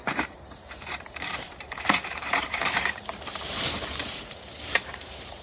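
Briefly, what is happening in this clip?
Steady high chirring of insects in the grass, with scattered clicks and light clatter as a plastic food container and a bag of pasta are handled on a camp table.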